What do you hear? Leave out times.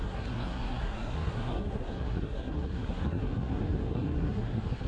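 Wind buffeting the microphone of a moving car, over the car's road noise.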